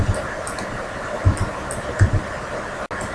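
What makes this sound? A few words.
mouse and keyboard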